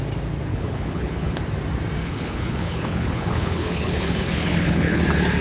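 A motor vehicle's engine running close by, a low steady hum that grows louder over the last two seconds or so, with a couple of faint clicks early on.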